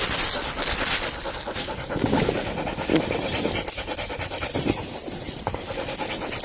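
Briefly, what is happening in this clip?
Belgian Malinois panting rapidly, a dog tired out from a steep climb and resting. A few sharper knocks and rattles now and then, as a metal chain is handled.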